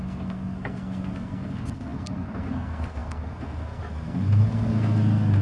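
A motor vehicle's engine running steadily with a low hum, growing louder for about a second and a half near the end, with a few faint scattered clicks over it.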